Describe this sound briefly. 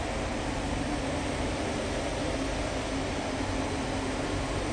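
Steady running noise of a water heater tank enamel coating line's machinery: a dense, even whirr with a low hum underneath.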